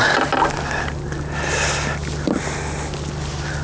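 A boat's motor running with a steady low hum, with a brief rushing noise about a second in and a single knock about two and a half seconds in.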